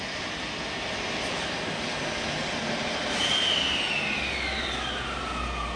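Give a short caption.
Keihan 7000 series electric train starting to move away.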